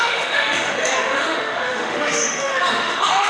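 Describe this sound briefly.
Live gym sound of a basketball game: a basketball being dribbled on the hardwood court, with spectators' voices and a laugh in a large echoing hall.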